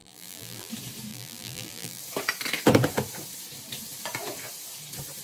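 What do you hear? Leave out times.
Dishes knocking in the sink.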